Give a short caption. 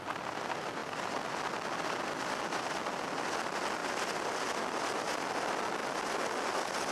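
Steady rush of wind and road noise at a roof-mounted camera on a car driving fast, with scattered sharp ticks.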